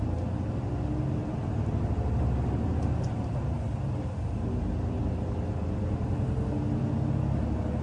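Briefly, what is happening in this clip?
Bus engine and road noise heard from inside a moving route bus: a steady low rumble.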